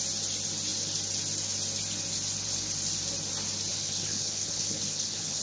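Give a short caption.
Shower spray running steadily, water hissing down onto a tiled shower floor and a wet dog.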